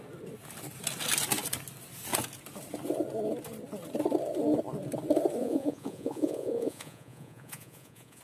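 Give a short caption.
Domestic pigeons cooing.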